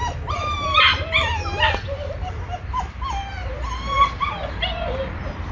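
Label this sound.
puppy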